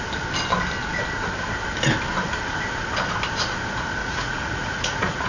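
Scattered light clicks and taps of fan parts and hardware being handled during assembly, with one sharper knock about two seconds in, over a faint steady high hum.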